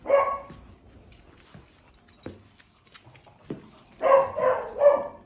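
A dog barking: one bark about half a second in, then two more barks close together near the end, an unhappy dog.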